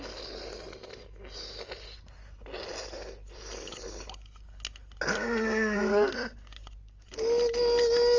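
Small terrier-type dog growling and huffing in short bursts while tugging at a toy held in its mouth, then giving two longer whine-like vocal notes, the second held steady for about two seconds near the end.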